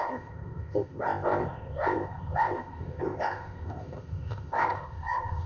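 Long-coated German shepherd puppy giving short high yips and barks, about two a second, with a short pause near the middle.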